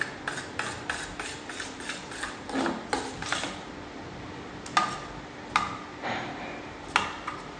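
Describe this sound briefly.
Metal spoon stirring a liquid glucose and gelatin mixture in a stainless steel bowl, scraping and clinking against the bowl's sides in quick repeated strokes.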